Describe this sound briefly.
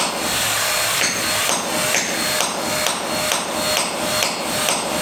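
Hammer striking a steel chisel into a concrete wall.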